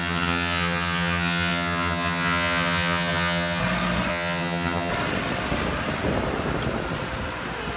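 Tractor diesel engine running under load while pulling a disc tiller through the soil. It is a steady hum for the first half, then gives way to a rougher, noisier rumble from about halfway through.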